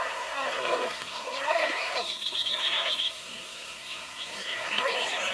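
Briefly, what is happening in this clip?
Red deer stag roaring in the rut: a series of drawn-out bellows, each rising and falling in pitch.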